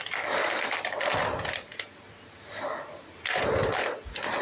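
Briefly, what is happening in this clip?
Plastic 2x2x2 Rubik's cube being turned quickly by hand during a solve: rapid clicking and clacking of the layers, in bursts with short pauses between them.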